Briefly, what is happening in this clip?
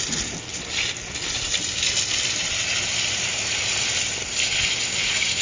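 Steady jet of water from a garden hose hissing and splashing onto bare soil.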